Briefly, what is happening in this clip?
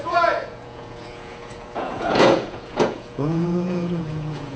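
Corded electric hair clippers buzzing with a steady low hum while cutting hair close to the scalp.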